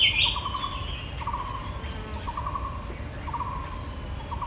Pasture Yen Family, 埔里鎮桃米里 - Birds singing
Birds singing
Zoom H2n MS+XY
Puli Township, 水上巷28號, 28 April 2016, 07:38